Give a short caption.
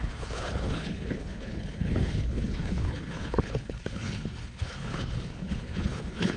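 Plastic garbage bags rustling and crinkling as they are pushed and pulled about inside a dumpster.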